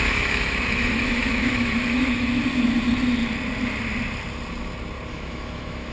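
Tiller-steered outboard motor pushing a small flat-bottomed duck boat at speed, running steadily. It is louder for the first four seconds, then settles to a lower, even level.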